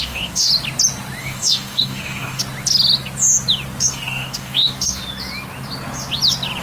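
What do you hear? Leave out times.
Blackthroat (black-throated canary) singing a fast, unbroken stream of high chirps and trills, with a faint steady hum underneath.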